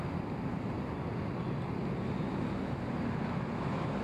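Steady low rumble of wind buffeting a bike-mounted camera's microphone while riding a bicycle along a city road, with passing traffic mixed in.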